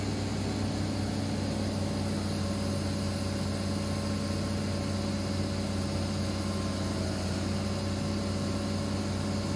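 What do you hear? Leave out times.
Hitachi ZX210 excavator's diesel engine running at a steady low idle.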